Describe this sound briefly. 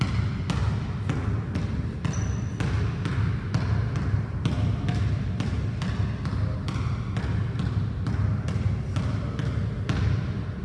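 Basketball dribbled on a hardwood gym floor.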